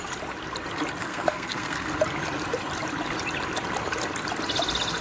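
Water trickling in a small stream, a steady splashy hiss, with a brief high trill about four and a half seconds in.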